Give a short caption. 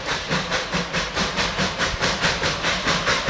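Puffing Billy narrow-gauge steam locomotive pulling away with a train, its exhaust chuffing in a steady even beat. The chuffing grows steadily louder as the engine approaches.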